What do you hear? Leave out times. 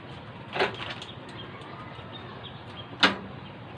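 Handling sounds from latex balloons and decorations being worked by hand.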